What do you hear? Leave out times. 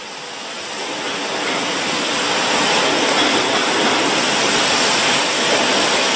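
Loud, steady hiss of quench water spraying onto a steel shaft heated red-hot by an induction coil, on a CNC induction hardening machine, the water flashing to steam.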